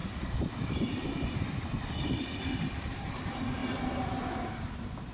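A double-deck electric passenger train passing close by, its wheels clattering over the rails with a steady heavy rumble. The E464 electric locomotive goes past near the end.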